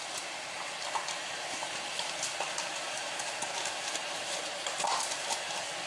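Water sizzling in a hot non-stick frying pan on high heat, a steady hiss with scattered small crackles and ticks, and a sharper click about five seconds in.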